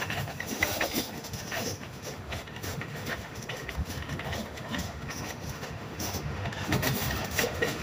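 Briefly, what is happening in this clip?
Road traffic passing, with irregular scuffs and clicks from footsteps and handling of the camera while walking.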